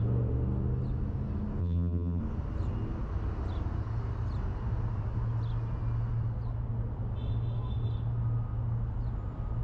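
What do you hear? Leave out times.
Steady rumble of tyre and road noise from a moving car.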